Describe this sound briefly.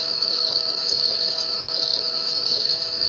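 SpinRite arrow crester spinning a wooden arrow shaft on its rollers, a steady high whir with a faint low motor hum, while a brush is touched to the turning shaft to lay a thin paint line.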